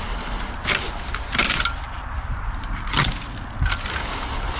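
Hand pruning shears snipping through dry, bare branches, giving several sharp snaps a second or so apart, with twigs crackling.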